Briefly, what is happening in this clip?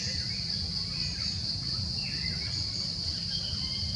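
Steady high-pitched insect chorus, with scattered short bird chirps and calls over it and a low steady rumble underneath.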